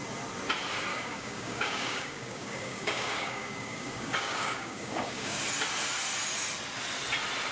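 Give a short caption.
New South Wales 36 class steam locomotive standing in steam.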